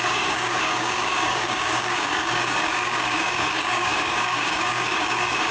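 KitchenAid stand mixer motor running steadily, driving the food grinder and fruit strainer attachment: a constant motor hum and gear whine with a faint, regular low throb. It is running light, before any apple is fed through.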